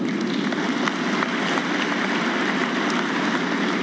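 Large audience applauding steadily, a dense even clatter of many hands clapping.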